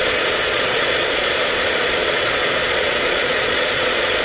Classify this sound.
Sound effects > Objects / House appliances